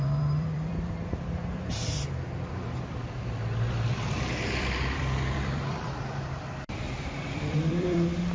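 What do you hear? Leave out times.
Sports car engines in city traffic, passing and accelerating, including a yellow Audi R8 Spyder's V10. The loudest moment is a hard acceleration.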